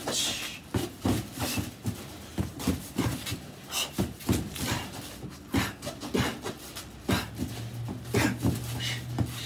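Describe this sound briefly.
Boxing gloves punching a duct-taped heavy bag, a steady stream of impacts in quick, irregular bunches. Sharp exhaled breaths come out with the punches.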